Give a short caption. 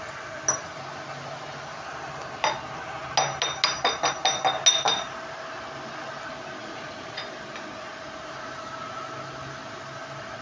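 Metal parts clinking: a couple of single sharp clinks.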